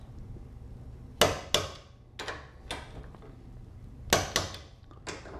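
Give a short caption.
Torque wrench tightening the VW swing-axle spring plate bolts to 30 foot-pounds.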